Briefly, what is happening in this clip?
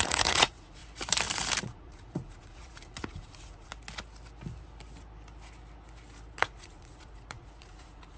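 A deck of cards being shuffled.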